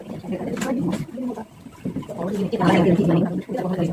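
Indistinct talking, a woman's voice speaking in short phrases, loudest about three seconds in.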